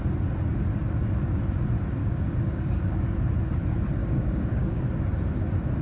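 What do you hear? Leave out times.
Steady low rumble of engine and airflow noise inside the cabin of a Boeing 787-9 airliner in flight.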